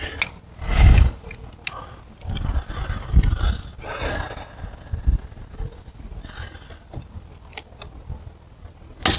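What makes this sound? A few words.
drill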